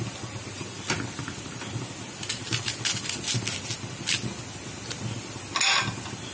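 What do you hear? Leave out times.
Knife cutting tomato and onion held in the hand over an aluminium pot.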